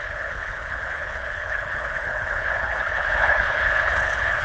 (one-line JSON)
{"title": "Royal National Park, NSW, Australia - (Spring) Inside The Entrance To Marley Lagoon", "date": "2014-09-24 15:45:00", "description": "A very quiet underwater soundscape at the beginning of Marley Lagoon, I'm sure I would get a lot more sounds if I was able to get deeper into the lagoon. I recorded in this spot nearly a year ago and the sounds are very similar.\nTwo JrF hydrophones (d-series) into a Tascam DR-680", "latitude": "-34.11", "longitude": "151.14", "altitude": "7", "timezone": "Australia/Sydney"}